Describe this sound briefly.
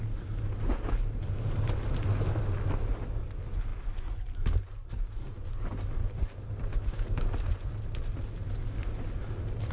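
Mountain bike descending a dirt singletrack at speed: a constant heavy low rumble of wind and motion, with the tyres running over dirt and the bike clattering and knocking over bumps all the way.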